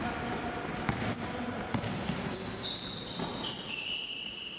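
Basketball dribbled on a hardwood gym floor, about four bounces in the first half, with high sneaker squeaks on the court later on.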